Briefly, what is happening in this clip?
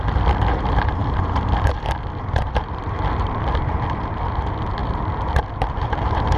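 Fixed-gear bicycle riding over concrete: steady wind rush on the microphone and tyre rumble, broken by frequent sharp knocks and rattles as the bike takes bumps and transitions.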